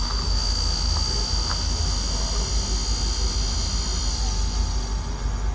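Small brushed DC motor spinning on a bench power supply, a high whine over a steady low mains hum; as the supply voltage is turned down the motor winds down and the whine fades out about five and a half seconds in. A brief tap near the end.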